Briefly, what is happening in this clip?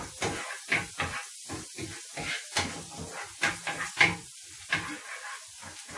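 Chopped garlic sizzling in melted butter in a frying pan, with a wooden spoon stirring and knocking against the pan many times at an irregular pace.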